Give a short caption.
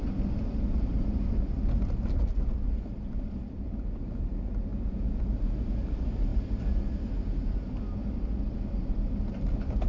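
A car driving along, a steady low rumble of tyres and engine with a couple of faint clicks.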